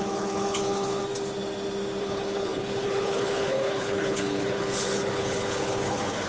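New Holland NH2 hydrogen fuel-cell tractor running, heard from the cab: a steady electric hum and whine from its electric drive and cooling fans, with no combustion-engine note.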